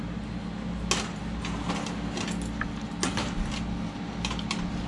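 Irregular light clicks and knocks of kitchen utensils against dishes, about eight in all, over a steady low hum.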